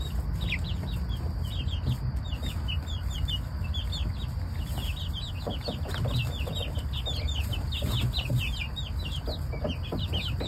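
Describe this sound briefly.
A flock of young chickens peeping continuously, with many short, high chirps overlapping one another. Faint rustles and clicks come from them scratching and pecking in straw hay, over a steady low rumble.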